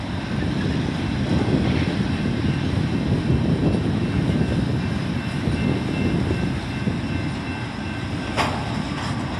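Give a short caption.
BNSF double-stack container train's well cars rolling past, their steel wheels rumbling and clattering on the rails.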